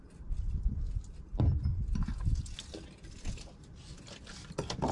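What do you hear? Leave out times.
Scattered clinks, taps and crinkles of tableware and plastic packaging being handled on a table: a plastic water bottle, a drinking glass and a plastic grape container.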